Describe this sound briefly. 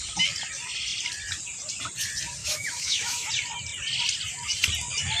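Birds chirping, many short scattered calls, faint over a quiet outdoor background.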